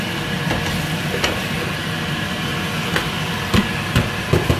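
Wooden spoon stirring a thick chicken curry in a stainless steel pan, with faint scrapes and taps against the pan over a steady low hum. Several louder knocks come close together near the end.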